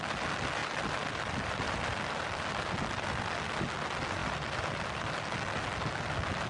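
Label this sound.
rain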